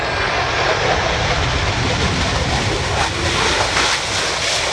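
Panavia Tornado's twin Turbo-Union RB199 turbofans running loud during the landing roll-out, with thrust reverse engaged to slow the jet. A steady rushing jet noise with a deep rumble underneath.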